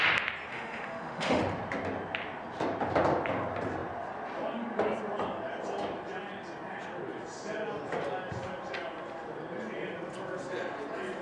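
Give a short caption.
Break shot in 8-ball on a 7-foot Valley bar table.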